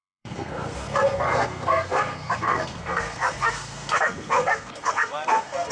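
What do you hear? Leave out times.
Several dogs in kennels barking and yipping rapidly, many barks overlapping in a constant din.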